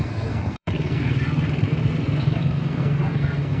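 Outdoor crowd chatter over a steady low hum, broken by a brief dropout about a second in; a man starts talking right at the end.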